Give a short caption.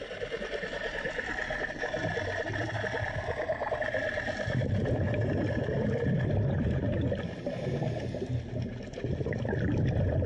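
Scuba regulator breathing underwater.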